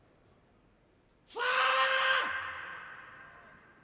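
A single loud shout in a steady high pitch, starting about one and a half seconds in and lasting about a second, then cutting off and echoing away in a large hall.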